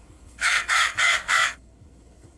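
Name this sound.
motorcycle, crow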